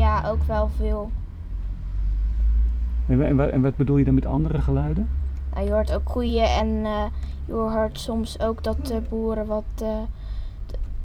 Celina is al eens in de molen geweest
Celina vertelt over de molen en geluiden bij haar school
Leiden, The Netherlands, 10 September 2011, ~15:00